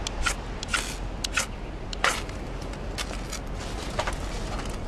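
Irregular sharp clicks and crackles, about a dozen, over steady wind noise on the microphone.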